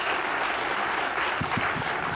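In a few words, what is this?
applause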